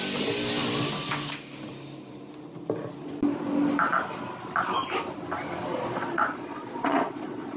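Cordless drill running as it bores into a pine board, stopping about one and a half seconds in. After a pause come a handful of short sharp clicks and clinks as pliers and small metal hardware are handled and set down on a wooden clock body, the loudest about seven seconds in.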